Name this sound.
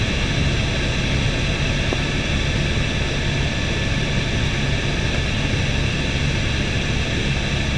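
helicopter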